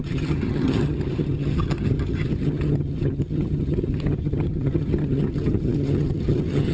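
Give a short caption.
Wind buffeting the microphone of a pole-mounted action camera as a snowboard runs fast through deep powder.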